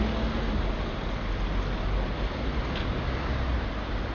Paris soundwalks in the time of COVID-19 - Tuesday afternoon soundwalk in Paris in the time of COVID19: Soundwalk
"Tuesday afternoon soundwalk in Paris in the time of COVID19": Soundwalk
Tuesday, October 13th 2020: Paris is scarlett zone fore COVID-19 pandemic.
Round trip walking from airbnb flat to Gare du Nord and back.
Start at:3:24 p.m. end at 4:24 p.m. duration 59’53”
As binaural recording is suggested headphones listening.
Both paths are associated with synchronized GPS track recorded in the (kmz, kml, gpx) files downloadable here:
For same set of recordings go to:
France métropolitaine, France, 13 October 2020, 15:24